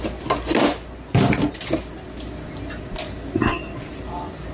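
A few faint, separate clicks and knocks of kitchen items being handled, over a faint steady low hum.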